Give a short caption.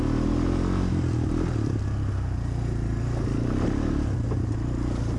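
Dirt bike engine running under way, its revs rising and falling with the throttle.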